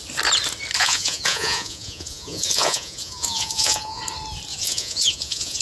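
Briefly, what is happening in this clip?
Nylon cast net rustling and scraping on concrete as hands pick small fish out of it, with scattered sharp clicks and slaps.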